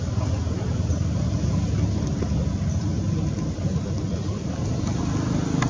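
Steady low rumbling background noise with a hiss over it, with a few faint clicks near the end.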